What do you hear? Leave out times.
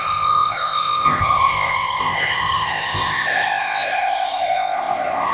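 Fire truck sirens: one long wail slowly falling in pitch.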